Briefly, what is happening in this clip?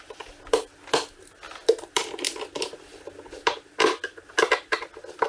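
Irregular sharp clicks and knocks of a Phillips screwdriver and mounting hardware being worked inside a hard saddlebag, with rustling as the bag is handled.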